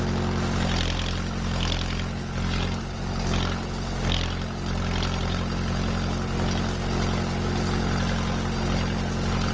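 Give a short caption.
A 45 hp utility tractor's engine running steadily at an even throttle as the tractor drives along carrying a round hay bale on its front loader.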